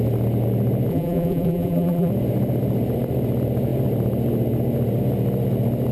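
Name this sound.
aircraft engine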